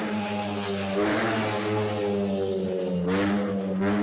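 Loud motor vehicle engine running close by with a steady drone, its pitch dipping slightly about three seconds in.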